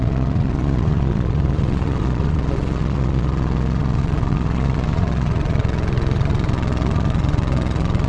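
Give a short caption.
A small boat's gasoline motor running steadily at an even speed.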